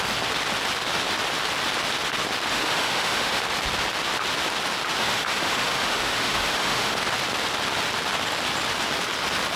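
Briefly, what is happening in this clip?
Heavy rain falling steadily.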